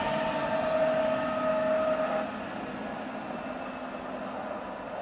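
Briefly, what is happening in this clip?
Red electric S-Bahn train moving away on the rails, its running noise carrying several steady whining tones that slide slightly lower in pitch as it goes.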